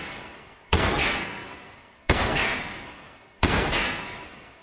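Gunshots, four in a row a little over a second apart, each a sharp crack followed by a long echo that dies away before the next.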